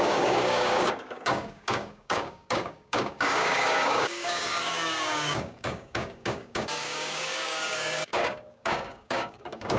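Reciprocating saw (sawzall) cutting through a van's sheet-metal body, run in many short bursts and a few longer runs of a second or more, its motor pitch rising and falling as it works.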